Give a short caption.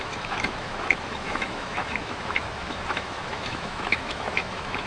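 Close-miked chewing of pizza: many soft, irregular crunches and mouth clicks over a steady faint hiss.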